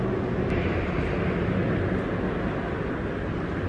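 Steady low rumble of outdoor background noise with a faint hum under it.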